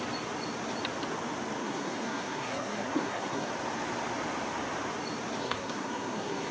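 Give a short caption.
Steady outdoor background noise, an even hiss with no clear engine note.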